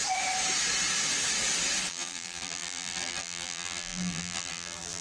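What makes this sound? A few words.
steam locomotive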